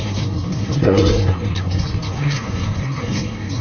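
Water running and splashing steadily in a small tiled restroom, with a short louder sound just over half a second in.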